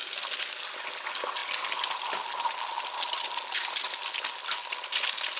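Eggs frying in very hot oil in a wok: a steady crackling sizzle. Near the start another egg is cracked in.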